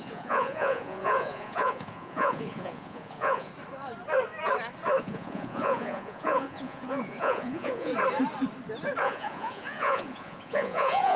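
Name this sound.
dog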